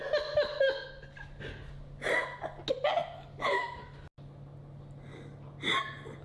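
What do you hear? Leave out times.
A woman laughing uncontrollably in three fits of high-pitched bursts, with short pauses between them.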